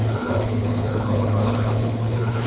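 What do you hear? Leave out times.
Diesel engine of a John Deere tracked knuckleboom log loader running under hydraulic load as the boom swings and the grapple works, its drone shifting up and down in pitch.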